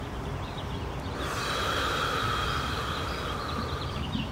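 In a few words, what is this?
breathing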